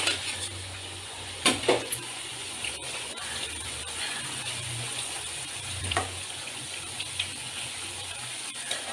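Masala vadai deep-frying in hot oil in an aluminium kadai, a steady sizzle and bubbling. A metal spoon clinks against the pan a few times as the fully fried vadai are lifted out.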